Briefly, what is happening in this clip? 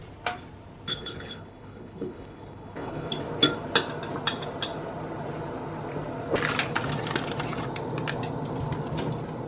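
Cutlery clinking against a ceramic bowl.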